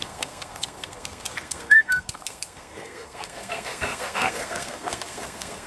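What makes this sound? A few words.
dog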